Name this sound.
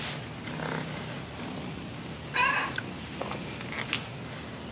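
cat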